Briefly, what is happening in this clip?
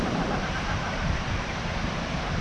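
Ocean surf washing onto a sandy beach, mixed with wind buffeting the microphone: a steady rushing noise with a low rumble underneath.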